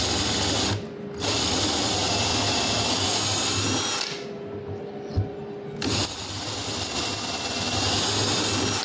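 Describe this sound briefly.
Handheld cordless drill boring holes through wooden spar stock, the bit guided by a steel drill-jig block.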